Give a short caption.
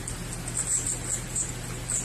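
Nanday conure nibbling a wedge of fruit: faint, quick clicking and scratching of beak on fruit and cage bars.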